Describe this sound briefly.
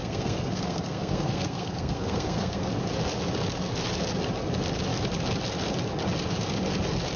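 Thunderstorm wind giving a steady low rumble.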